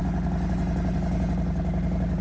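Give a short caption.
Harley-Davidson V-twin engine idling cold through a Vance & Hines Pro Pipe 2-into-1 exhaust that has a year and 3,500 miles on it, running loud and steady.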